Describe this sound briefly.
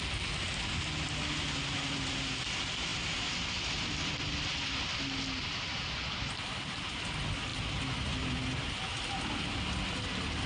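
Steady rain falling and splashing on wet pavement, with scattered sharp ticks of individual drops.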